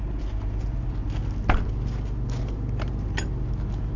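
Steady low hum of the motorhome's 8,000-watt Onan quiet diesel generator running. A few light clicks and one sharper knock come a little before the middle.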